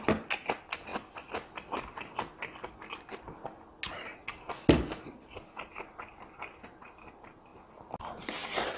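Close-miked chewing and mouth noises from one person eating, with a couple of sharp knocks about halfway as a spoon meets the stainless steel tray, and a short hissing noise near the end.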